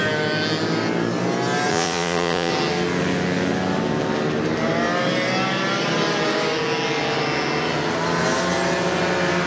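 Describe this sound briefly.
Several small racing minibikes' engines run hard around the track together, their overlapping notes rising and falling as the riders rev out and back off through the corners.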